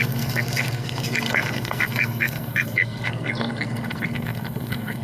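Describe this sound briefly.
Ducks calling at the water's edge while being fed.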